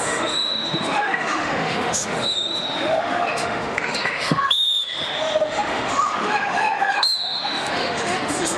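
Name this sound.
whistle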